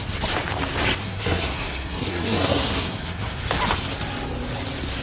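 A cloth rubbing and rustling over a cat's face and fur as its face is wiped clean, in several wiping strokes, the longest about halfway through.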